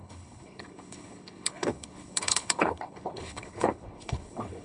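Sailboat rigging hardware knocking and clicking as a stay is worked into place: a run of irregular sharp clicks and clanks, loudest in a cluster around the middle, over a steady low hum.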